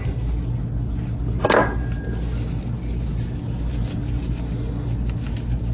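A single metallic clank with a brief ringing tone about one and a half seconds in, from a metal sheet pan as raw pork pieces are turned over on it. Otherwise a low, steady background hum.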